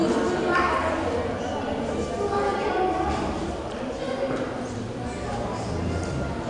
Berlin, Urbanstr., Nachbarschaftshaus - inner hall ambience
Sommerfest Nachbarschaftshaus (summer party at neighbourhood house), people of all ages from the neighbourhood gather here, the building also hosts a kindergarden. inner hall ambience.